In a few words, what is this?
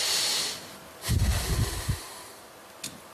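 breathing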